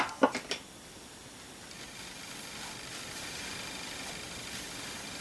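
Three short, sharp knocks about half a second to half a second in, the first the loudest, then a faint steady hiss.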